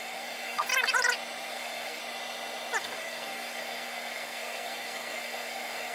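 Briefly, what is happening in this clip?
Steady hiss with a faint low hum from a kettle of water being heated by a 5500 W electric element.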